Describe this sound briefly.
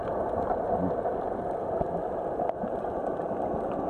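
Underwater ambience picked up by a submerged camera.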